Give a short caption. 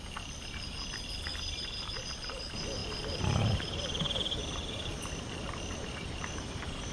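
Wild boar and piglets rooting and feeding: many scattered crunching clicks and rustles over the regular pulsed chirping of night insects.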